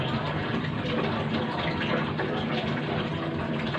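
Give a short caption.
Steady rushing background noise with faint scattered ticks.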